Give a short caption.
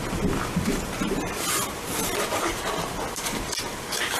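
Paper box being handled and pressed into shape.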